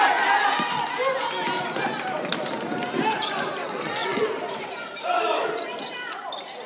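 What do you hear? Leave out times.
Basketball game sound on a gym court: the ball bouncing as it is dribbled, with players' voices and shoe squeaks on the hardwood.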